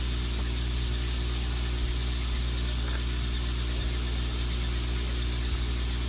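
Steady low hum of running aquarium equipment, such as a pump, with an even hiss from a stream of air bubbles rising through the water.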